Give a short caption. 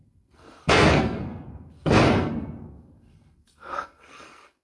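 Three loud bangs.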